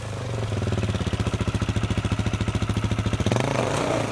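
Dirt bike engine chugging at low revs with a fast, even pulse while the bike is eased over a fallen log. It changes to a brief burst of revs about three and a half seconds in.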